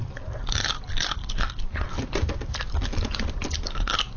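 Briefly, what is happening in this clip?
Cooked crawfish shells cracking and crunching as they are pulled apart by hand and bitten, with chewing, picked up close by a clip-on microphone. A dense run of sharp crackles and snaps throughout.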